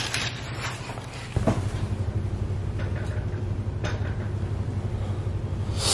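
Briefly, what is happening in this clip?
A short rustle.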